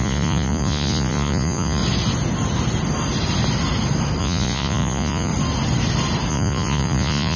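Night insects, crickets among them, trilling in a steady high-pitched chorus that does not change, over a low steady rumble.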